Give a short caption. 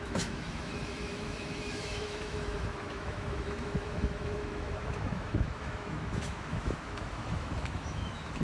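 Street traffic.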